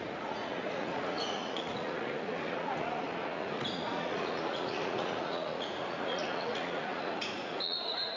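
Crowd noise in a basketball gymnasium: spectators' voices and shouts echoing in the hall, with ball bounces and short sneaker squeaks on the hardwood floor. A short high whistle sounds about seven and a half seconds in, just before play stops for an inbound.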